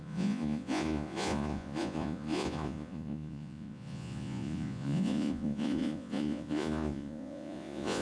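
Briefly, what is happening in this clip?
Lamborghini Aventador's naturally aspirated V12 being blipped over and over at a standstill, each rev climbing and dropping back, with sharp exhaust pops and crackles on the overrun as it spits flames. Crowd voices underneath.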